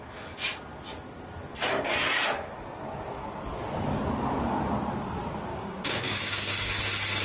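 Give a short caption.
MIG welder arc crackling on steel.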